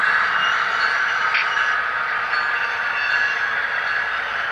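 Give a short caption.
Model train rolling along the track, a steady rushing noise of wheels on rail and running gear heard from a camera car riding in the train, slowly fading.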